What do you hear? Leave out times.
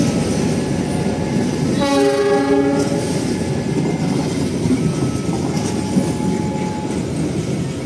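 A passenger train running past on the tracks.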